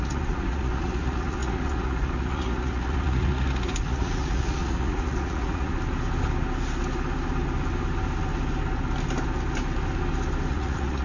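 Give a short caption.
Fishing boat's engine running steadily, with scattered faint clicks over it.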